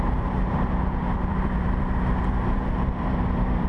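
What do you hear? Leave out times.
1965 Mustang GT350R protouring car's engine running at a steady freeway cruise, heard from a hood-mounted camera over road and wind noise.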